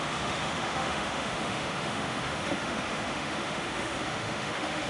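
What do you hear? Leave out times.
Heavy diesel lorry tractor units, a DAF and Volvos among them, running at low revs as they creep past in a slow queue: a steady, unbroken engine and traffic noise.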